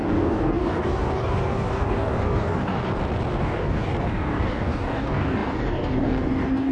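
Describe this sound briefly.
Late model stock cars racing: a loud, steady roar of V8 engines.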